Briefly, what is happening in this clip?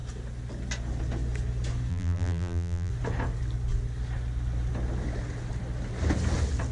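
Fishing boat's engine running with a steady low hum, under wind and water noise, scattered small clicks and knocks, and a brief rush of noise late on.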